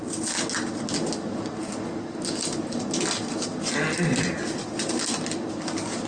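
Wax-paper card pack wrapper being torn open and the stack of trading cards pulled out: irregular crisp crinkling and rustling, with a short falling low sound partway through.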